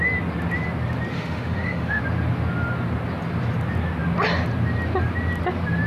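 A dog whining in a string of short, high-pitched whimpers, with a sharp click about four and a half seconds in.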